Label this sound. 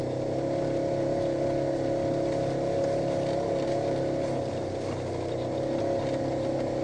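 UTV engine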